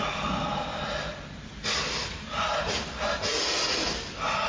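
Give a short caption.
A man's forceful, audible breathing: about five sharp breaths drawn in and pushed out, coming closer together and growing stronger. This is a ki breathing routine, building up power before a palm-breaking strike.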